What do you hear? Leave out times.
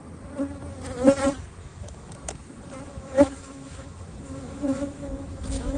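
Honeybees buzzing at a hive entrance: a steady hum of many wings, with louder buzzes now and then as single bees fly close past the microphone. A few low rumbles come in between.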